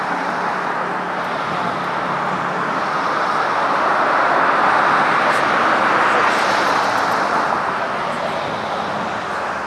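Road traffic noise: an even rushing that swells as a vehicle passes, loudest mid-way, then fades away.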